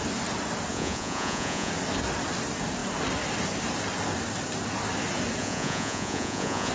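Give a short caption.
Steady whooshing din of gym exercise machines, mostly the flywheels of several air-resistance rowing machines, with faint voices under it.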